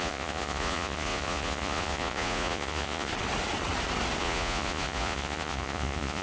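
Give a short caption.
Heavy rain pouring steadily onto a flooded road, an even, dense hiss. A few low rumbles come and go underneath it.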